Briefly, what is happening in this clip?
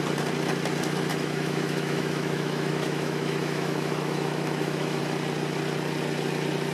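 AL-KO Snowline 760 TE 13 hp petrol snow blower running steadily under load while clearing snow.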